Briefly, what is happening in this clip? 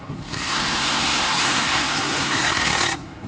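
Cordless power driver spinning a T30 Torx fastener into a radiator fan shroud.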